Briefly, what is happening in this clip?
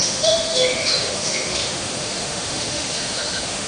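Several wild birds calling.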